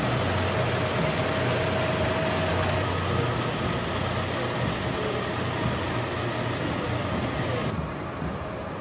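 Engines of a column of eight-wheeled armoured personnel carriers running as they drive past: a steady low engine hum under a broad noise, the higher noise dropping away about seven and a half seconds in.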